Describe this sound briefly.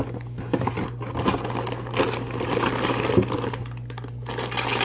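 Cardboard toy box being opened and handled, with scattered clicks and knocks.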